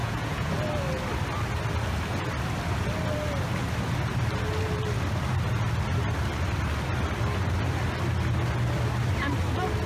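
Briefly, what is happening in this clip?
Water spilling over the concrete steps of small fountain cascades, a steady rushing. Faint voices come through it now and then.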